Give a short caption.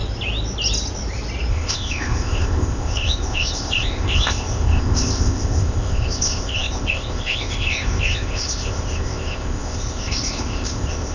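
Insects chirping in an evenly repeating high pulse, with small birds' short chirps and calls coming in clusters, over a steady low rumble.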